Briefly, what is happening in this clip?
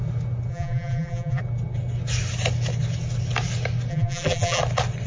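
Glossy sticker-book sheets and paper stickers being handled and rustled.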